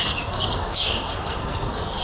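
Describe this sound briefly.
Several small birds singing and chirping without a break, with a few sharp clinks of metal utensils and dishes.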